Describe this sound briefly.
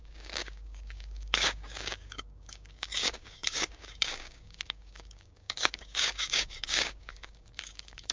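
A hand trowel digging: a run of short, irregular scrapes and stabs, some in quick clusters, with brief pauses between them.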